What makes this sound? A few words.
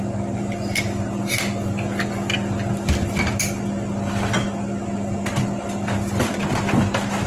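hand tools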